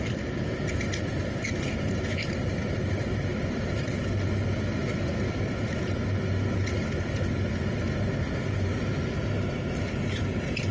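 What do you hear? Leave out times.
2020 Kia Sportage running with its air-conditioning blower fan on.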